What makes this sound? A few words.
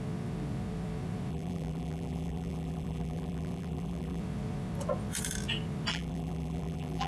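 fly tying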